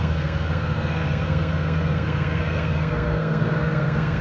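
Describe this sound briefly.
Engines of heavy earth-moving equipment (wheel loader, bulldozer, dump trucks) running as a steady low drone, shifting in pitch a few times.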